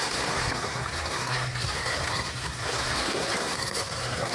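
Water streaming and trickling out of a fishing keepnet's mesh as the net, full of fish, is hauled up out of the canal.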